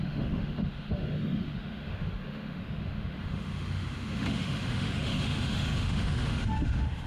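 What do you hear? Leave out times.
Off-road vehicle running over rough ground: an uneven low rumble with irregular bumps and rattles.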